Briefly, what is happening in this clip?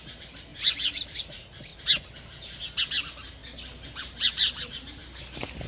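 A flock of house sparrows chirping as they feed, many short chirps overlapping in quick, irregular succession.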